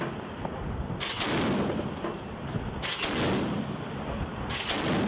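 Ship-mounted Mk 38 25 mm chain gun (M242 Bushmaster) firing: a heavy report about every two seconds, each followed by a fading echo.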